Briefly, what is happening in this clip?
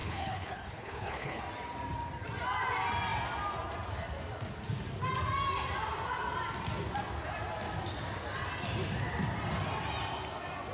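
Gymnasium sounds during a volleyball match: volleyballs thumping on the hardwood floor and voices echoing in the large hall.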